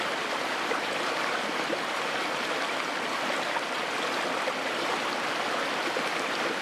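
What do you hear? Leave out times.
Shallow rocky mountain stream rushing and splashing over stones in small cascades, a steady, even rush, with now and then a light knock.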